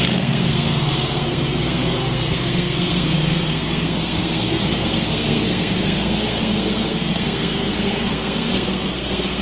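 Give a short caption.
Front-wheel-drive dirt-track race cars' engines running at speed around the oval, a continuous mixed drone whose pitch rises and falls as the cars pass.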